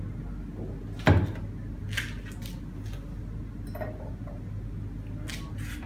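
Lab glassware handled on a bench: one sharp knock about a second in, then a few lighter clinks and taps as a glass beaker is lifted off a scale and set on the ceramic top of an electric hot plate, over a steady low hum.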